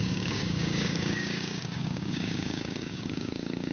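Engines of several racing riding lawn mowers running hard as the pack passes close by. The sound eases a little about three seconds in.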